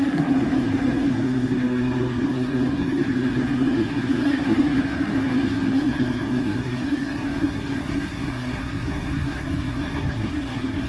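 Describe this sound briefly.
Ikarus C42 microlight's propeller engine running at taxiing power as the aircraft rolls past and away.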